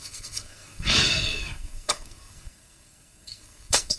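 Quick scratchy rubbing tails off, then a short breathy exhale with a falling pitch about a second in, followed by two sharp clicks.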